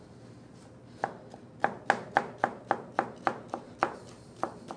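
Chef's knife dicing pineapple on a cutting board: quick, even chops, about three or four a second, starting about a second in.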